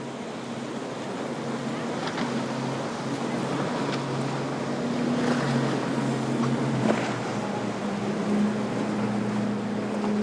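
Motorboat engines running through an inlet over a wash of waves and wind, with one engine note giving way to another about seven and a half seconds in and a few brief splashes.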